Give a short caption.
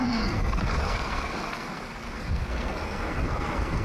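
Wind rushing over the action camera's microphone during a fast downhill mountain-bike descent, with the low rumble of the bike running over the rough trail.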